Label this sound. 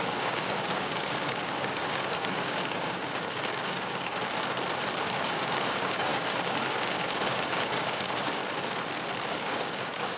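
rain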